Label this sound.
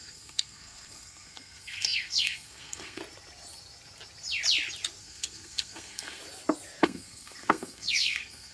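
bird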